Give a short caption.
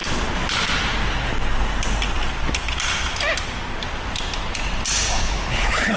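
Scattered clicks and knocks of hand tools and loose metal door parts being handled, over a low steady hum.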